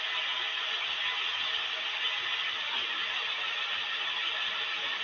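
The engine of an 80-ton crane runs steadily while it holds a suspended crawler pile-driving machine. A constant mechanical noise with faint steady tones runs through it and does not change.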